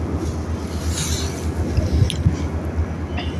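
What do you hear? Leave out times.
Diesel locomotive of a stopped Metrolink commuter train idling: a low, steady, regularly pulsing rumble. A couple of short hisses stand out over it.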